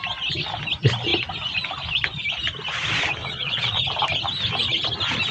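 A large flock of young chicks peeping together in a continuous chorus of short, high chirps, with a brief rustle about three seconds in.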